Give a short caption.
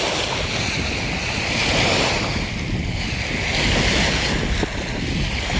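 Small waves breaking and washing up on a sandy shore again and again, with wind buffeting the microphone in a low rumble.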